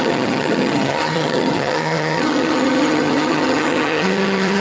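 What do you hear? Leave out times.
Bosch blender motor running at speed, pureeing soaked dried chilies, garlic and a little water into paste. The motor note wavers while chunks churn in the jug.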